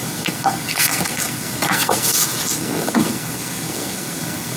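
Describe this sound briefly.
Paper cards being handled and slid out of a paper phone prototype.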